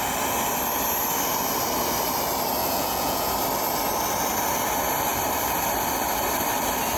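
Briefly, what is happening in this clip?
A Freewing Yak-130 RC jet model's engine running at high power through its takeoff roll: a loud, rushing blast with a high whine.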